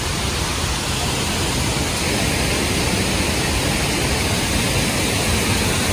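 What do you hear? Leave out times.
Krang Shuri waterfall's falling water rushing steadily, an even noise without breaks.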